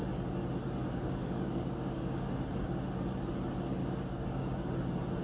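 SOWTECH CM6811 steam espresso machine, switched off, venting its leftover steam pressure through the spout with a steady low rushing hum.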